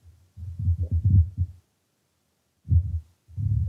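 Muffled low thumps and rubbing on a clip-on lapel microphone as its wearer moves, in three bursts: a longer one in the first two seconds, then two short ones near the end.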